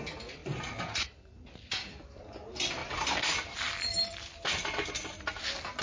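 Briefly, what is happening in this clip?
Irregular clinks, knocks and rustles of hand work with metal parts, a dozen or so sharp knocks standing out.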